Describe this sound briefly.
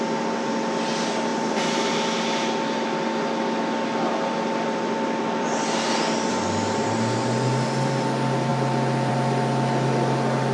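CNC vertical milling machine at work, with a steady machine hum throughout.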